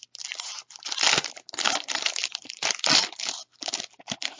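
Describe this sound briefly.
A foil trading-card pack wrapper being torn open and crinkled by hand.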